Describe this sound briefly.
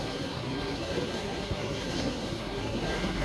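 Via Rail F40PH-2 diesel locomotive approaching a level crossing, sounding its horn in two long stretches with a short break between them, its engine and wheels getting louder. A steady ringing tone of the crossing signal bell runs underneath.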